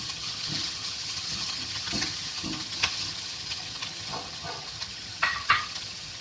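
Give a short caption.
Chopped onions and green chillies sizzling in a frying pan as a spatula stirs spice powders through them, with scrapes and light knocks of the spatula against the pan.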